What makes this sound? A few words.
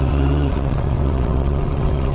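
motorcycle engine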